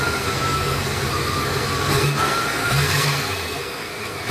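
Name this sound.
diesel truck exhaust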